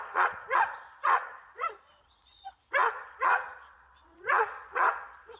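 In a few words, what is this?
gunshot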